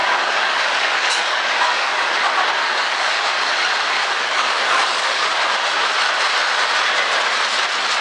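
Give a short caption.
Freight train of covered hopper cars rolling past, its steel wheels clicking over the rail joints with a steady rolling noise.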